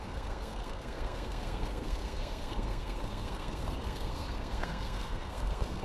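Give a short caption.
Steady low rumble of road and traffic noise while riding a fixed-gear bicycle along city streets.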